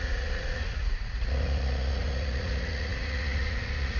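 Motorcycle engine running at low speed through a mini-roundabout, then opening up about one and a half seconds in as the bike accelerates away down the street.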